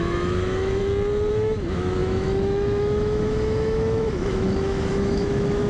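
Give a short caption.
Sport motorcycle engine pulling hard under wind rush.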